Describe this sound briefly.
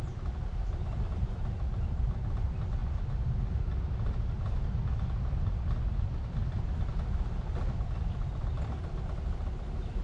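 Car driving along a narrow paved lane, heard from a camera on its roof: a steady low rumble of road and wind noise with a faint steady hum.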